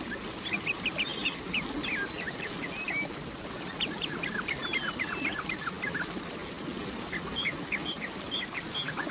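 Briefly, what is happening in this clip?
Waterfall giving a steady rush of falling water, with birds calling over it in quick runs of short, high, repeated notes and trills.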